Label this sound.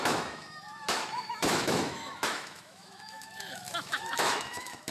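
firecrackers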